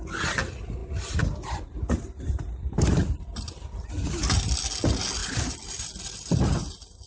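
Freestyle scooter rolling down a skatepark ramp and across the asphalt, its small hard wheels making a steady rolling rumble and hiss, with several sharp knocks from wheels and deck hitting the ramp.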